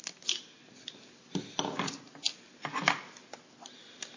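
Adhesive tape being peeled off a roll and torn into strips: two longer crackly pulls, with light clicks and crinkles from the tape being handled.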